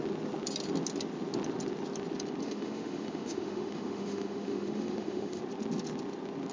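Small metal parts clicking and rattling as a gear and its bolt are fitted to a cylinder mower's side plate: a few light clicks about half a second in and a louder cluster of clicks near the end.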